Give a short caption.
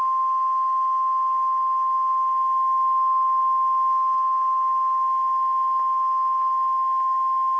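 Emergency Alert System tones played from a laptop.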